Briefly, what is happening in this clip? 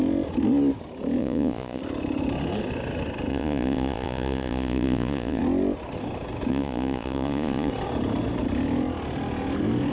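Dirt bike engine running at low, uneven revs, the throttle opened and closed again and again while the bike crawls over rocks.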